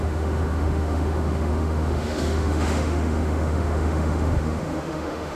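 Loud, steady low hum and rumble of running mill machinery, with two short hisses about two and two and a half seconds in.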